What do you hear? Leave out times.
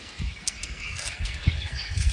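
Birds chirping now and then over a quiet outdoor background with an uneven low rumble, and a few soft clicks of a knife cutting tomatoes held in the hand.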